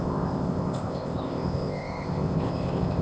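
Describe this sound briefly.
Ferryboat's diesel engines running under way with a steady, even rumble, mixed with the wash of water and air along the hull.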